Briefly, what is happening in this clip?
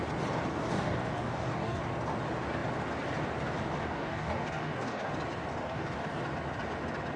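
Sulzer-engined CFR Class 60 diesel-electric locomotive and its passenger coaches rolling past, wheels clicking over the rail joints. The train grows steadily fainter as it moves away.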